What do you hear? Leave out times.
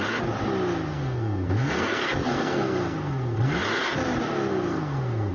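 BMW F87 M2's N55 turbocharged inline-six revved through a Fi Exhaust valvetronic catback with the exhaust valves open. Three sets of quick throttle blips from idle, each rev rising sharply and falling back, with idle between the sets.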